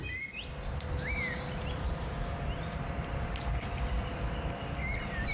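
Outdoor lakeside background with a few short bird chirps over a low rumble and a faint steady hum, with a couple of faint clicks.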